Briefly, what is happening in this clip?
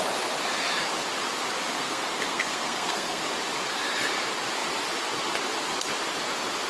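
Running water of a stream into a rocky pool, an even, steady rush.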